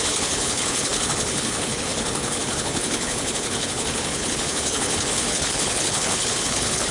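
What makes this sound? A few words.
combine harvester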